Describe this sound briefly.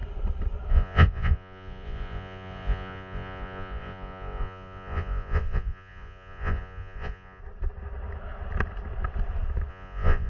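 Mountain bike riding fast down a rough dirt trail, heard from a camera mounted on the bike or rider: frequent sharp knocks and rattles as it goes over bumps, over a steady low rumble of tyres and wind.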